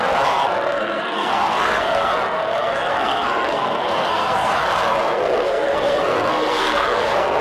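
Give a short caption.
F-35A fighter's single turbofan jet engine running loud and continuous as the jet makes a slow, nose-high pass overhead, the sound steady with slow shifts in pitch.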